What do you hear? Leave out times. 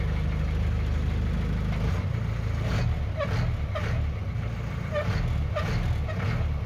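Mahindra MM 500DI jeep's 2.5-litre inline four-cylinder diesel engine idling just after a start.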